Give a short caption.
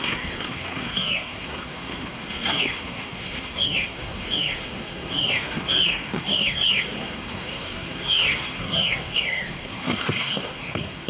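A bird calling with short whistles that each slide downward, repeated at uneven gaps about a dozen times.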